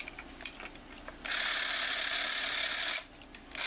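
Canon 310XL Super 8 movie camera's motor running as the trigger is pulled: a steady whir for under two seconds, a short stop, then a second run near the end, showing the camera works. A few light handling clicks come first.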